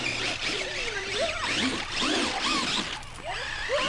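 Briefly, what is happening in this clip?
Electric motor and gears of an RC off-road crawler whining, rising and falling in pitch as the throttle is worked and the tyres scrabble for grip on loose gravel.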